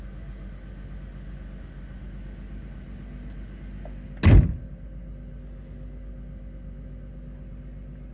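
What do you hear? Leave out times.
A few clicks.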